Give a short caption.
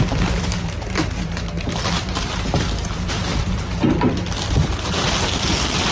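Plastic crinkling and rustling as it is handled.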